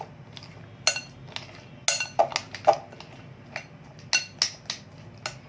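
A metal spoon stirring in a glass bowl, clinking sharply and irregularly against the glass as it mixes condensed milk, butter and chocolate chips.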